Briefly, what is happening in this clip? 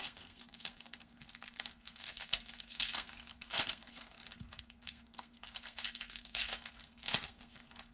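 Foil trading-card pack wrappers crinkling and tearing as gloved hands open the packs: an irregular run of sharp crackles.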